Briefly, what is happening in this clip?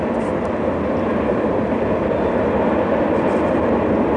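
Distant freight train rolling across a steel trestle bridge: a steady rumble of wheels on rail.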